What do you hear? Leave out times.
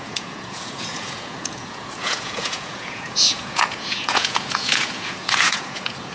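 Soft, scattered rustling and crackling of soil and dry roots as a succulent is handled and pressed into the ground by gloved hands.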